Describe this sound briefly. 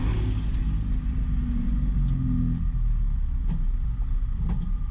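Truck engine running on the road.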